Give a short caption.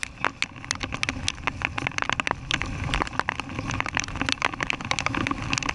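Heavy rain squall pelting down.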